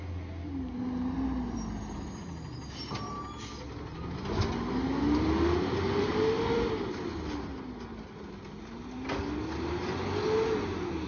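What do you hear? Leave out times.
Natural-gas engine of a 2011 Peterbilt 320 garbage truck being revved hard again and again, its pitch climbing and falling in four big swells, revved to drive the Amrep automated side loader's hydraulics while it works carts. Short air-brake hisses come between the revs.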